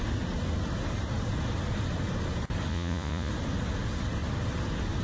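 Steady, loud jet noise from an F/A-18 fighter's twin engines held at launch power on the carrier catapult, waiting to be shot off. It cuts out for an instant near the middle.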